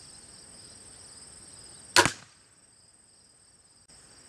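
A crossbow bolt tipped with a two-blade broadhead strikes a leather-covered carbon fiber shield panel: one sharp impact about two seconds in. High insect chirring runs underneath.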